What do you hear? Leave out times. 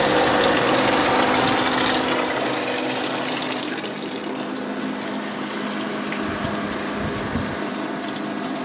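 Water from a 12-volt marine sump pump pouring and splashing down over the straw pads of an evaporative swamp cooler, with the steady hum of the cooler's 12-volt car radiator fan running alongside.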